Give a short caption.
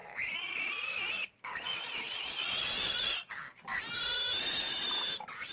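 Very loud, shrill shrieking in five long, wavering bursts with short breaks between them, high in pitch throughout.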